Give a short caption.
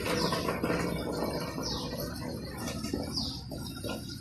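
Just-boiled water poured in a stream from a steel bowl into a plastic water bottle, filling it.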